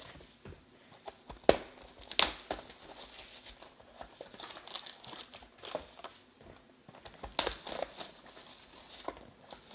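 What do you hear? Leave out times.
Cellophane shrink wrap crinkling and tearing as it is stripped off small cardboard trading-card boxes, with irregular sharp crackles and clicks as the boxes are opened and the foil packs handled.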